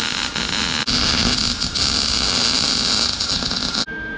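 Wire-feed welder arc crackling and hissing steadily as it welds steel expanded metal, with a short break about a second in. The arc stops about four seconds in.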